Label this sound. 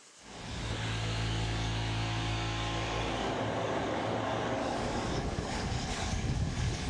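jet aircraft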